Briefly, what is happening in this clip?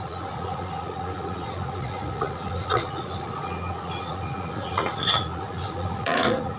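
A few scattered clinks and knocks of kitchen utensils against a stainless-steel blender jar.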